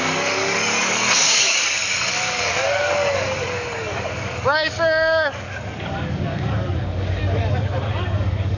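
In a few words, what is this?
car engine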